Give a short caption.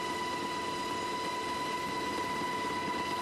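UH-60 Black Hawk helicopter in flight, heard from inside the cabin: loud, steady rotor and twin-turbine din with a constant high whine.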